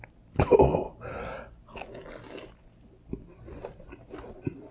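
A man chewing a mouthful of fried apple pie with his mouth closed, close to the microphone. There is a louder crunchy burst about half a second in, then softer wet chewing and small mouth clicks.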